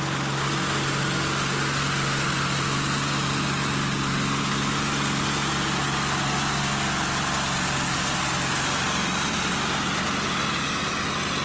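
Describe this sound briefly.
Small Kubota tractor's diesel engine running steadily under load as it drags a cage-wheeled harrow through a flooded rice paddy.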